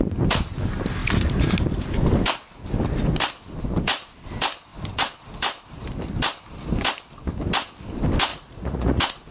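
Handgun fired in a quick string of about a dozen shots, each a sharp crack, a little under a second apart.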